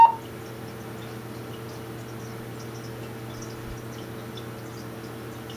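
Wouxun KG-816 VHF handheld radio giving a single short keypad beep as a key is pressed, just after the start. A steady low hum runs underneath.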